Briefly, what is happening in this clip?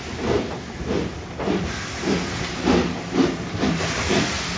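Pt47 steam locomotive passing close as it draws in.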